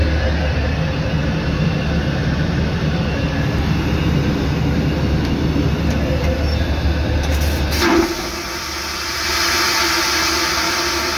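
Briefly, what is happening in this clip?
Airliner cabin drone in the lavatory.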